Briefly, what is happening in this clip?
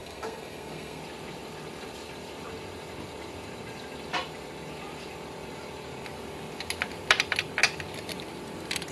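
Hand tools working the bolts of a car engine's water pump pulley: scattered metal clicks and clinks.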